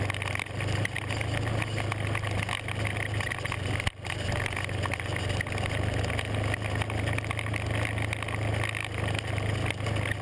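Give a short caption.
Off-road vehicle engine running steadily as it drives along a rocky dirt trail, with a low steady drone under a constant rush of wind and gravel noise.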